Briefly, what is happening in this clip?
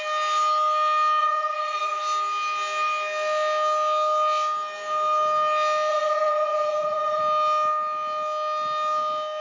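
Federal Signal 2001-DC rotating outdoor warning siren sounding a steady single-tone alert for a siren test. Its loudness slowly swells and fades as the horn turns toward and away from the listener.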